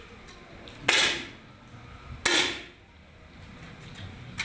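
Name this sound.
air rifle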